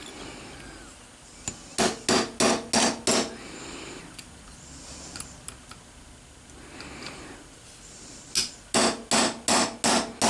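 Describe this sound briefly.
Small wood-handled hammer tapping a pin into the aluminium body of a manual knurling tool during final assembly.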